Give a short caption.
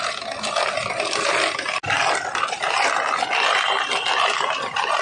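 Chunks of ice grinding and scraping against a galvanized metal canister as it is turned by its handle in a tub of ice, chilling the shikanji lemon drink inside.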